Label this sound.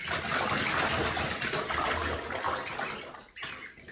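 water splashing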